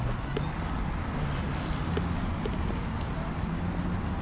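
Outdoor ambience of a riverside park bike path: a steady low hum of traffic, with bicycles passing close by and a few faint light clicks.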